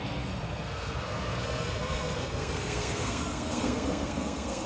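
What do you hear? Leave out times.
Airliner flying past at an airport.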